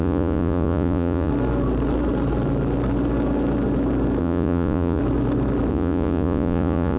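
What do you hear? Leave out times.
Riding lawn mower engine running steadily as it cuts tall grass.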